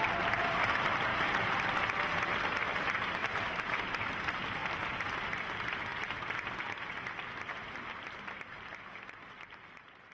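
Large concert-hall audience applauding, a dense clapping that fades out gradually over the last several seconds until it stops.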